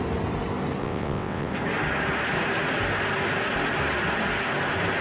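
Heavy dump truck's diesel engine running as the loaded bed tips up. From about two seconds in, crushed stone pours out of the tailgate as a loud steady rush over the engine.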